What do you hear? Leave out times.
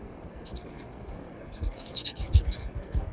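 Hummingbirds at a feeder making high, short chips and chattering twitters in scattered bursts.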